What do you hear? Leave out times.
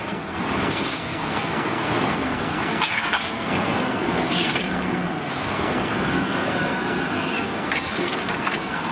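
Heil 7000 automated side-loader garbage truck working its hydraulic arm to grab, lift and dump a trash cart, its diesel engine running steadily under load. A few sharp knocks sound from the arm and cart.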